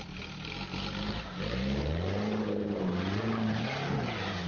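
Off-road buggy's engine revving hard as it ploughs through a mud pit, its pitch rising and falling several times, over a hiss of spraying mud and water. The revving starts about one and a half seconds in and is the loudest sound.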